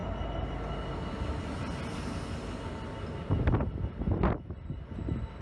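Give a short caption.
Freightliner Class 66 diesel-electric locomotives passing at close range, their EMD two-stroke V12 engines giving a heavy low rumble, with a thin steady high squeal from the wheels.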